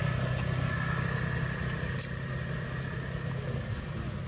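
Motorbike engine running with a steady hum that slowly fades away, and a single sharp click about one and a half seconds in.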